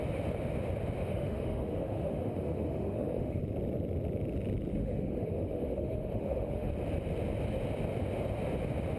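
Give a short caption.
Onboard sound of a radio-controlled model airplane in flight: a steady, loud rush of wind over the microphone mixed with the running motor and propeller.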